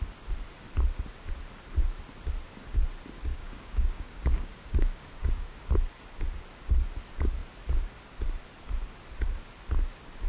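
Footsteps at a steady walking pace, about two a second, each a dull low thud.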